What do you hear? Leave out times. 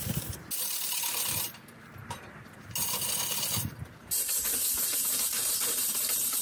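Hand-held steel wire brush scrubbing surface rust off a steel bandsaw sawmill blade: rapid scratchy strokes.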